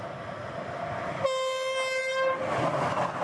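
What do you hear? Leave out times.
Mumbai Rajdhani Express approaching and passing at speed.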